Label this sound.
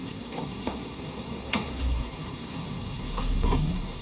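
loom hook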